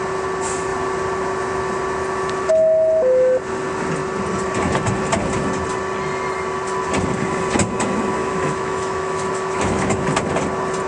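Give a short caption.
Inside an R62A New York subway car: a steady electrical hum.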